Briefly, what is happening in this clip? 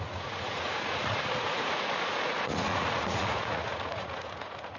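Daytime aerial fireworks going off.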